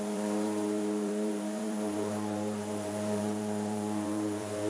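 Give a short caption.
The twin Pratt & Whitney Canada PT6A turboprop engines of a de Havilland Canada DHC-6 Twin Otter seaplane, heard inside the cabin.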